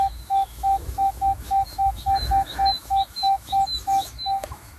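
Minelab Equinox metal detector sounding a run of short beeps, all at the same pitch, about three a second, as its coil is swept over a buried target reading 26–27 on the ID scale: a solid signal worth digging. The beeps stop near the end with a single click, and faint bird chirps sound behind them.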